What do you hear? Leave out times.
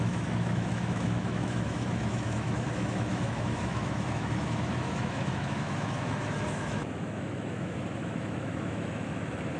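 Vintage farm tractor engine running steadily under load while pulling a weight-transfer sled.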